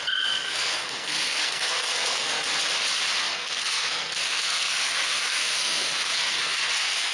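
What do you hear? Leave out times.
Masking paper and tape being peeled and torn off a freshly painted truck cab.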